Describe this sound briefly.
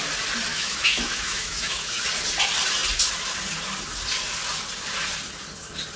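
Shower water running steadily and splashing in a tiled shower cubicle, with a few short knocks from scrubbing against the walls.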